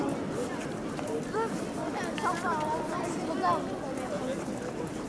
L'Hocaille, Ottignies-Louvain-la-Neuve, Belgique - Following children
Following children, crossing the city during the lunch time.
Ottignies-Louvain-la-Neuve, Belgium, 18 March 2016, ~13:00